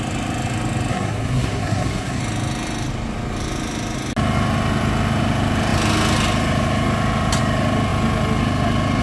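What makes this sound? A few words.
generator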